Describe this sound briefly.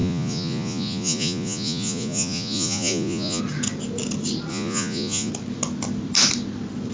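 Scissors snipping through blue paper in a string of small cuts.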